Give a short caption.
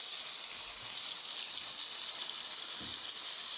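Oil sizzling steadily in a frying pan as egg and flour batter fries inside tomato rings, with a few light knocks of a spoon against the pan and bowl.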